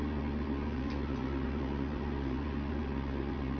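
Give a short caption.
A steady machine hum with a constant low tone over an even noise.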